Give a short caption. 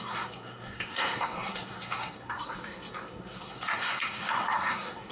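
Typing on a computer keyboard: irregular keystroke clicks.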